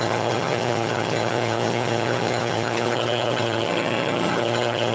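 Logan 922 metal lathe running steadily under power, with a hum from the motor and drive and gear noise from the spinning spindle, set up for single-point thread cutting. About three seconds in the sound takes on a brighter, higher edge.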